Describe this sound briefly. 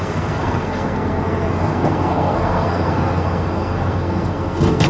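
A bento vending machine working to dispense a boxed lunch.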